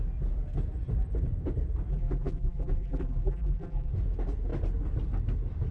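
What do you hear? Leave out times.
Passenger train car rolling along the track, heard from aboard an open-sided car: a steady low rumble with many sharp clicks and knocks from the wheels and running gear.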